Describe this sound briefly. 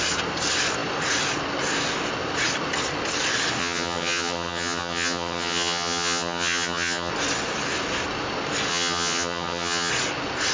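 Paintbrush bristles scrubbing over a rough fibre-paste texture on watercolour paper.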